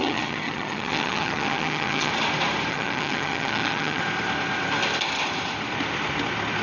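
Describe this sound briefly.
Self-loading concrete mixer truck's diesel engine running steadily as its drum turns to discharge concrete down the chute, with a faint steady whine above the engine noise.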